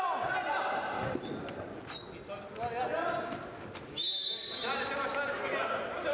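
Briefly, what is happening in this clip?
Players shouting and calling to each other across an echoing indoor five-a-side pitch, with the ball thudding off feet and the boards now and then.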